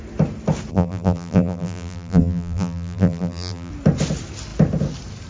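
A run of light, evenly spaced knocks, about three a second.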